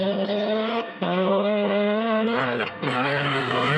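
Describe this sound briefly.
Kawasaki KX125 two-stroke motocross bike revving up and down as it is ridden round the track, its pitch rising and falling several times as the rider opens and closes the throttle through the gears.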